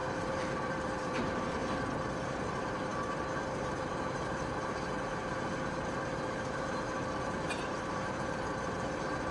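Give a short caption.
Machine tool running steadily, a constant hum and whine with a few faint ticks scattered through it.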